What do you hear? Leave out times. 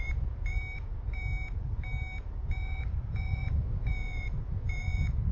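Paragliding variometer beeping in lift.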